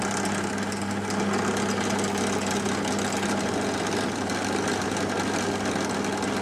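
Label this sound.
electric motor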